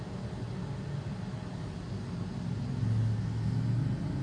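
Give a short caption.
Low rumble of a Suzuki S-Presso and the motorcycle traffic around it, heard from inside the cabin while creeping along at walking pace.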